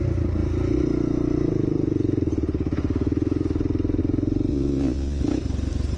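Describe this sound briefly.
Honda 400EX sport quad's single-cylinder four-stroke engine, throttled up and eased off over and over on sandy hill climbs and drops.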